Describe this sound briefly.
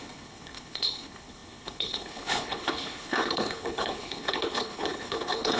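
Light handling noises: scattered single clicks and taps.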